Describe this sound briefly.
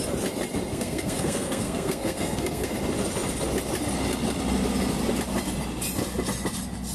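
Argo Parahyangan Tambahan passenger train, hauled by a diesel locomotive, passing through the station without stopping.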